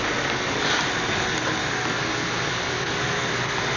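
A steady, even rushing noise from a running machine, such as a blower or fan, unchanged in level.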